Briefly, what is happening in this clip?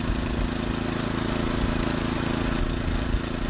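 A homemade motorized rail cart's small engine running steadily as the cart rolls along the rails.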